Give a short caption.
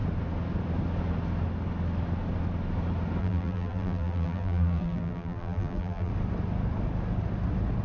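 Trike engine running steadily while riding across hard, flat beach sand, under a steady rushing noise.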